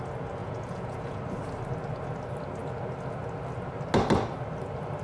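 Pan of ground meat and vegetables simmering with a steady low bubbling hiss while a plastic slotted spatula stirs it. About four seconds in, two quick sharp knocks, the spatula against the pan.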